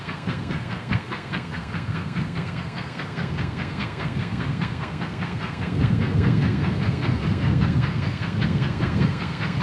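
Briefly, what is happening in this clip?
Steam locomotive working hard, its exhaust beating fast and hissing, growing louder as the train draws closer, with wheels running on the rails.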